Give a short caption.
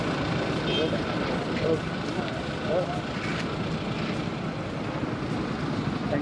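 Steady low rumble of a nearby motor vehicle or road traffic, with muffled, indistinct voices.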